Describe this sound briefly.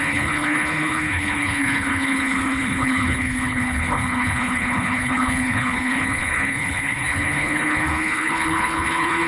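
BMW S1000RR's inline-four engine at race speed, recorded on board the bike with wind rush.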